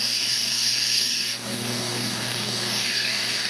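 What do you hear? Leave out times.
Wood lathe running steadily with its motor hum while a detail gouge cuts the spinning wooden duck-call blank.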